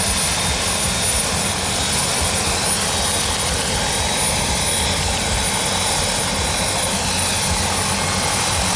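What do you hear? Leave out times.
Sheriff's turbine helicopter running close by: a loud, steady rush of rotor and engine noise with rapid low pulsing and a steady high whine.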